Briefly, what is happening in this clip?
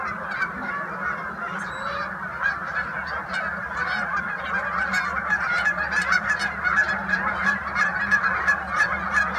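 A large flock of geese honking in flight, many birds calling over each other in a dense, unbroken chorus.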